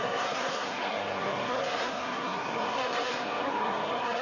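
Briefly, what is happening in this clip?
Vertical form-fill-seal bagging machine with multihead weigher running.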